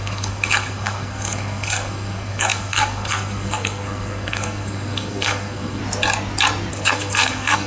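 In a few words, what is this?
computer mouse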